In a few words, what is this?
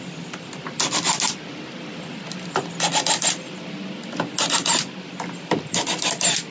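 cordless drill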